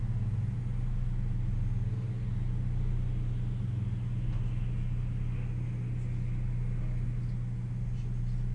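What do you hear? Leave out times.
Steady low hum of room tone with nothing else going on.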